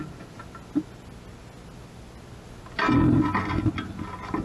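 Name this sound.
bird wings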